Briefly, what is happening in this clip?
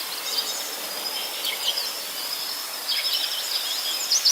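Small songbirds chirping and trilling almost without pause, several calling at once, over a steady outdoor hiss.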